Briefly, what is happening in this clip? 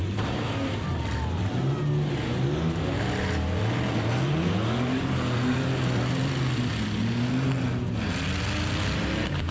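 Several demolition derby pickup and van engines running at once, their pitch rising and falling as they rev and accelerate through the mud.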